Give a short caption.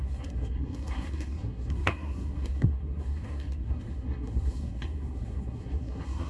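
Steady low hum under a few light clinks and knocks of a glass mixing bowl being oiled with a pastry brush and handled on a kitchen counter.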